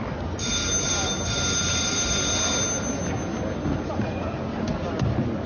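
An electric bell ringing steadily for about two seconds, starting about half a second in: the show-jumping arena's judges' bell.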